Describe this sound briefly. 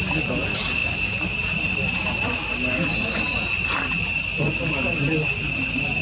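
Steady high-pitched drone of insects, several tones held without a break.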